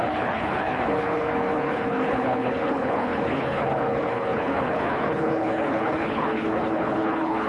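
Radio transceiver receiving a weak, fading skip signal: a steady hiss of band static with several long whistling heterodyne tones that shift in pitch, and no clear voice coming through.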